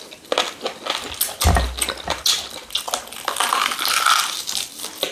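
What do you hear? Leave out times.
Two people chewing and biting mouthfuls of rice and beans eaten by hand, close to the microphone.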